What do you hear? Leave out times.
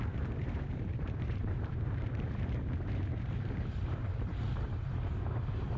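Loud, steady wind rumble on the microphone of a moving sport motorcycle, with the bike's engine and road noise underneath.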